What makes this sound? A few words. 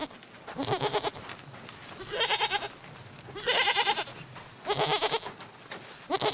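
goat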